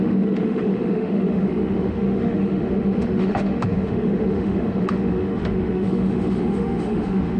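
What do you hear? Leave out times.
A steady low machine hum, with a few faint clicks from wiring and plastic trim being handled under a car's dashboard.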